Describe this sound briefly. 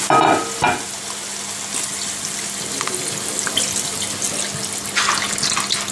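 Fennel pieces sizzling as they fry in a pan, with a steady hiss and many crackles and pops.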